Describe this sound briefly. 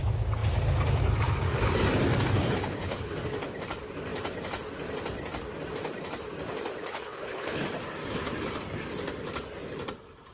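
GEU-20 diesel-electric locomotive of an express passenger train approaching and passing close.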